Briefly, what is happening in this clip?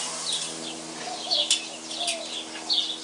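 Small birds chirping over and over.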